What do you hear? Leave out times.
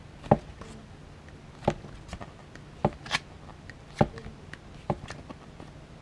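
Pages of a small paperback manga booklet being turned one after another.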